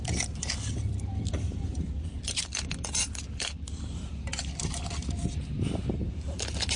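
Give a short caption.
Metal spoon clinking and scraping against an aluminium stock pot and on boiled brown crab shells as the crabs are lifted out of the boiling water, in several clusters of sharp clinks over a steady low rumble.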